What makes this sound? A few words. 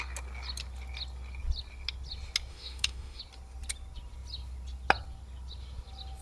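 coffee grinder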